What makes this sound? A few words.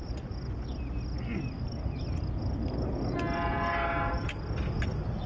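train horn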